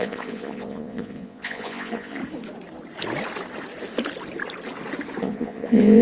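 Kayak paddle strokes and water splashing and dripping as a plastic sit-on-top kayak is paddled through a shallow, reedy swamp channel, with a few sharp knocks of paddle or hull. Near the end a person's voice holds one long, slightly falling note for about a second and a half, louder than everything else.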